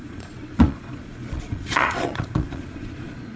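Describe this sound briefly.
Kitchen knife cutting ripe plantains on a wooden cutting board: a handful of irregular sharp knocks as the blade strikes the board.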